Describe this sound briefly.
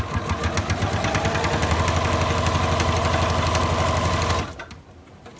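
Electric sewing machine stitching a seam in three runs, each speeding up from a slow start to a steady hum. Short pauses with small clicks fall between the runs.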